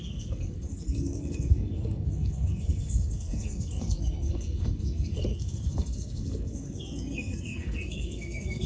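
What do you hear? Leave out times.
Wind rumbling on the microphone, with songbirds singing over it.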